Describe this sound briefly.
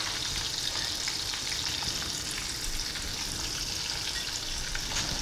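Breaded shrimp deep-frying in a saucepan of hot lard: a steady sizzle with fine crackling.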